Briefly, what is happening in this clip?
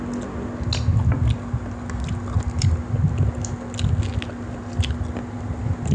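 Close-miked eating sounds of two people biting and chewing fried chicken and rice, with scattered small crunches and mouth clicks.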